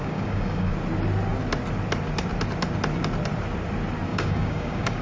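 Steady low background hum with a run of about a dozen light, quick clicks starting about one and a half seconds in and lasting about three seconds, one sharper click among them near the end.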